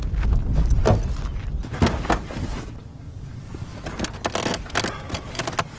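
Knocks and small clicks and rattles of someone rummaging inside a car's interior, handling seat trim and loose wiring. There are two sharp knocks early on, then a run of quicker clicks.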